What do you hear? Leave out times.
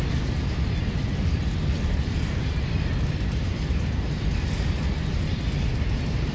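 Steady, even low rumble of a ferry under way, with no distinct tones or events.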